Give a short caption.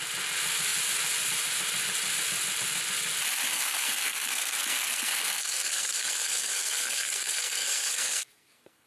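Dried soybeans pouring through a wooden hand-cranked winnowing machine and pattering into a bamboo basket, with the machine's fan running.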